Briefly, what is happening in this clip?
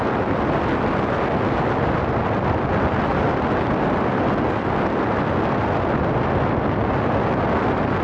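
Strong wind buffeting the camera's microphone: a steady, loud rushing noise that covers up the sound of the train on the bridge.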